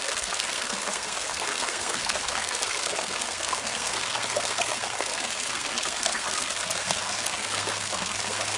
Sound effects > Natural elements and explosions
Recorded on Sony PCM A10.